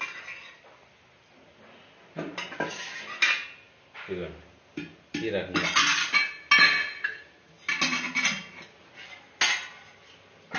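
Metal kitchen utensils and dishes clinking and clattering, a string of separate knocks with short pauses between, loudest around the middle.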